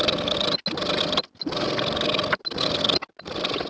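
Electric sewing machine stitching down one side of a zipper with a zipper foot: a fast, even needle rhythm in about five short runs, broken by brief gaps.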